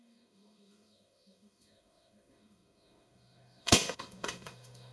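A balloon bursting with one sharp bang, hit by a shot from a homemade bamboo slingshot bow, followed about half a second later by a second, weaker crack.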